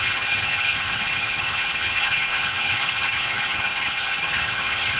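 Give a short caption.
Makita 750-watt die grinder, used as the spindle of a homemade CNC router, running at speed with a steady whine.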